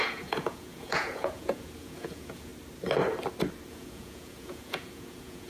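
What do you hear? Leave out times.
Wooden jigsaw puzzle pieces knocking and tapping against a wooden puzzle board and tabletop as a small child handles and fits them: a handful of short, light knocks in small clusters.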